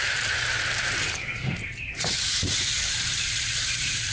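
A fidget spinner spinning right at the microphone, its bearing making a steady whirring rattle. The whir breaks off briefly about one and a half seconds in, with a few handling knocks.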